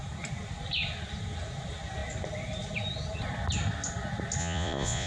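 Small birds chirping intermittently, with short high twitters and downward-sweeping calls, over a steady low outdoor rumble. A few sharp clicks come about three and a half and four and a half seconds in.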